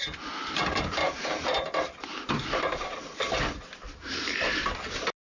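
Aluminium extension ladder being climbed: irregular knocks and scraping of shoes and hands on the metal rungs and rails.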